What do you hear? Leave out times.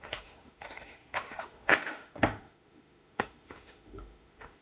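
Tarot cards being gathered, slid and shuffled on a tabletop.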